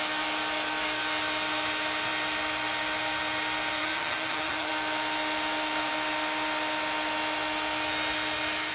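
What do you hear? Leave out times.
Handheld hair dryer running steadily on its high 'turbo' setting: a constant whirring motor hum over rushing air.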